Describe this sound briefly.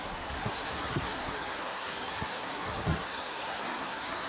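Wind buffeting the microphone outdoors.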